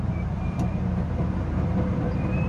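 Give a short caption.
Heavy diesel cargo truck engine running at low, steady revs as the truck rolls slowly past, a constant low hum.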